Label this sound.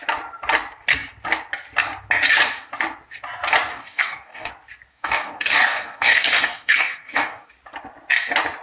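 spoon stirring pan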